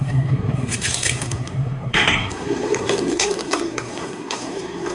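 Light clinks and scrapes of cooking in an aluminium pot: whole dried red chillies tipped in and a wooden spoon stirring the chicken in its cream sauce. A low steady hum underneath cuts out about two and a half seconds in.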